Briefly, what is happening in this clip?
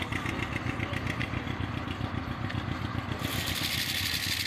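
Belt-driven shingle mill saw powered by a Woods Brothers steam engine, running with a steady rhythmic beat.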